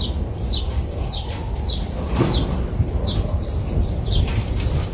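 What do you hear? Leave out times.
Small songbirds chirping.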